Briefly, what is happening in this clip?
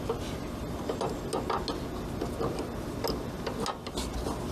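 Socket ratchet clicking and steel tools clinking as the nut on a lawn tractor's tie-rod end is tightened, in scattered short runs.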